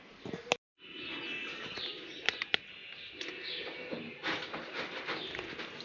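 A domestic pigeon in a wooden nest box being disturbed off its nest. There are a few sharp clicks in the middle and rustling near the end.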